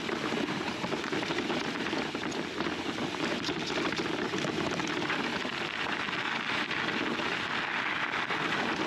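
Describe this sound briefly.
Fezzari La Sal Peak mountain bike rolling down a rocky, leaf-covered trail: a steady crunching rush of tyres over stone, dirt and dry leaves.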